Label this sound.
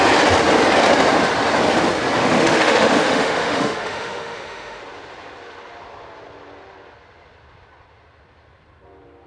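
passenger train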